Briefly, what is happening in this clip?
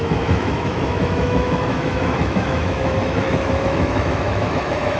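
Odakyu 8000 series field-chopper-control train heard from inside a passenger car while accelerating.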